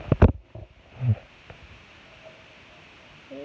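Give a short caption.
Slime being worked in a clear plastic container: scattered wet clicks and pops with soft low thumps, over a steady hiss.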